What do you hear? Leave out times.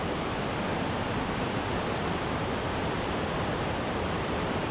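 Mountain river rushing over rocks and a small concrete weir, a steady, unbroken rush of white water.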